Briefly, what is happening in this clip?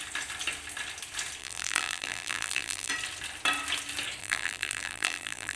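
Coconut oil sizzling in a nonstick pan as dried red chillies, sliced onion and curry leaves fry for a Kerala tempering (varavu), with a wooden spatula stirring and scraping against the pan in frequent short clicks. The chillies are crisping in the hot oil.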